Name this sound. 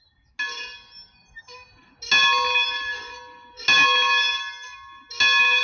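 church bell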